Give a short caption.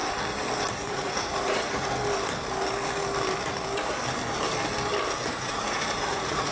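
Handheld immersion blender running in a stainless steel pot of hot tomato soup, pureeing it: a steady motor tone under a noisy churning of liquid, with scattered knocks and clicks.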